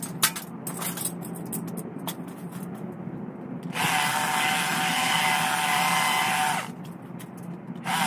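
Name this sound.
hedge trimmer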